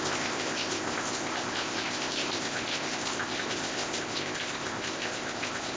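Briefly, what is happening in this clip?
Heavy rain drumming on a corrugated tin roof.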